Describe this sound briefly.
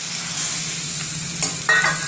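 A metal spoon stirring and scraping potato pieces frying in a kadai, with irregular clicks of the spoon against the pan over a steady sizzle of hot oil.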